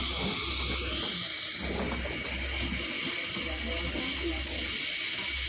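Steady hiss of an LPG–oxygen torch flame playing on copper pieces as it melts them.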